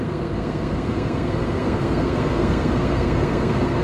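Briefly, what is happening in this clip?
Drilling rig machinery running while a stand of drill pipe is hoisted out of the well.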